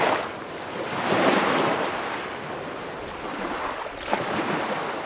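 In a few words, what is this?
waves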